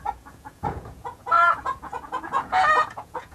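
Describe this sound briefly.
Chickens clucking in short bursts throughout, with a rooster crowing several times. A few sharp knocks come from a bolo knife chopping into a green coconut.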